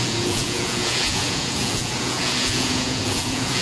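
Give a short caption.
Automatic pneumatic wire mesh welding machine running through its weld cycles.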